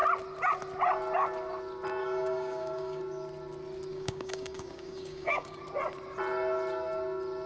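A church bell tolls, restruck about every four seconds with a long ringing hum between strokes. Short barks, like a dog's, come in small groups near the start and again around the middle, and a single sharp knock comes about three and a half seconds in.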